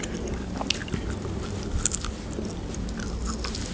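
Close-miked eating of grilled chicken: bites and chewing, with scattered short wet clicks and the sharpest cluster about two seconds in.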